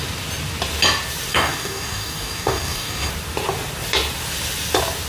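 Wooden spatula stir-frying string beans and other vegetables in a metal wok, with a light sizzle and irregular knocks and scrapes of the spatula against the pan, the loudest about one and one and a half seconds in.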